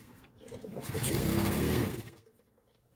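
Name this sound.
lawn mower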